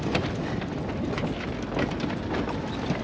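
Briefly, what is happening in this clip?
Strong wind buffeting the microphone aboard a sailboat under way, a loud rumbling rush with irregular gusty thumps.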